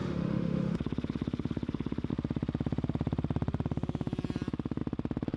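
A 2020 Honda CRF250R's single-cylinder four-stroke engine idling through a Yoshimura RS-9T full-system exhaust, heard close to the muffler. A little after half a second in it turns louder and evenly pulsed, holding a steady idle with no revving.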